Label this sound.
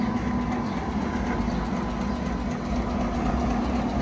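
embroidery machine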